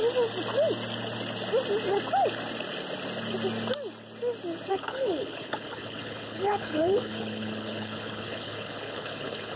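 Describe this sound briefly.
Footsteps rustling through dry leaf litter over a steady low hum and the wash of a creek.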